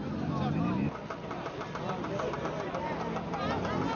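A motor scooter engine revving, rising in pitch and cutting off suddenly about a second in, with people talking around it.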